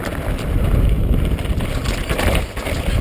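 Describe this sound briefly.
Mountain bike riding down a rocky, loose-stone descent.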